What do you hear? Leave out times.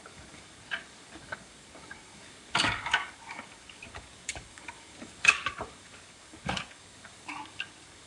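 Irregular soft clicks and knocks of hard plastic parts being handled: a dishwasher's heater and circulation pump assembly being worked loose by hand and lifted out.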